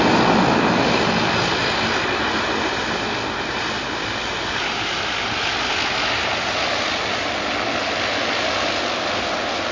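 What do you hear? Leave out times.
De Havilland Canada Dash 8-100 twin-turboprop engines and propellers running loud as the aircraft rolls along the runway after landing.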